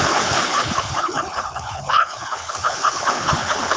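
Waves breaking and washing up a sandy shore, with water splashing as people wade and run through the shallow surf. Short distant calls sound through it, and there is one sudden louder burst about two seconds in.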